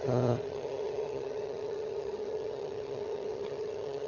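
DynaRock Party Scan DMX scanner running, its cooling fan blowing steadily under a constant mid-pitched hum.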